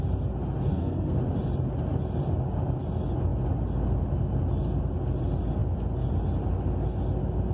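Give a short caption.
A truck's diesel engine runs steadily with tyre and road noise, heard from inside the cab while cruising on the highway.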